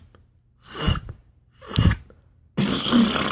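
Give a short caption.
A beatboxer's mouth imitation of a balloon emptying, made through cupped hands.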